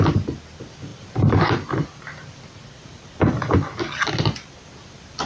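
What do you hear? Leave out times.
Irregular light kitchen clatter.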